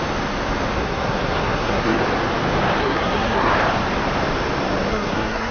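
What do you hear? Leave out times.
Boeing 737-700 airliner's jet engines heard from a distance as it touches down and rolls out along the runway.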